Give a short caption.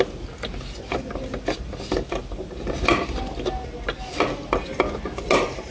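Screwdriver working the screws of a Philips Pelican FC6050 handheld vacuum's plastic base: irregular clicks, scrapes and knocks of metal on hard plastic.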